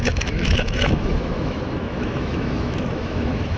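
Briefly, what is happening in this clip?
Mountain bike riding along a dirt trail: a steady rumble of wind on the microphone and tyre noise, with repeated bursts of crackling and rattling.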